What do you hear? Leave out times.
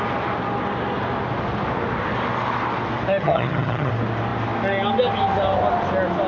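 Highway traffic passing at speed: a steady rush of tyres and engines, with engine notes that rise and fall as vehicles go by.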